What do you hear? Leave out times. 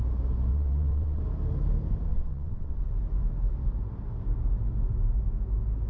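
Steady low rumble of a car driving along a city street, engine and tyre noise heard from inside the cabin.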